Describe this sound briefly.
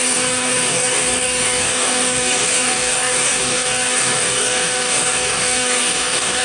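Motor-driven Lego model steam engine running: a steady electric-motor whine with plastic gearing and linkage whirring, and a few short knocks in the later part. The builder says its long crankshaft buckles and does not run smoothly.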